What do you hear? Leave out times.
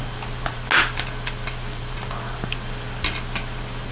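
Clear plastic Blu-ray case being handled and opened.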